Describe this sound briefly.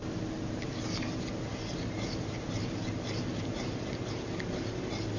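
Silicone spatula stirring chocolate into melted browned butter in a glass bowl.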